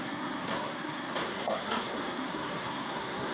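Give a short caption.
An engine running steadily.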